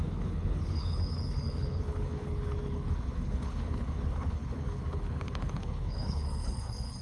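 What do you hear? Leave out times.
City bus running along the road, heard from inside the cabin: a steady low rumble of engine and tyres.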